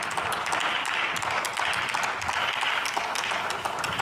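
Scattered applause from members of parliament: separate hand claps at a steady density that thin out and fade away near the end.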